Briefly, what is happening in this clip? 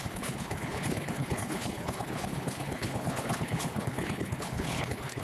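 Antique hit-and-miss stationary gas engines running, a rapid, uneven patter of exhaust pops and mechanical clicks over a steady low hum.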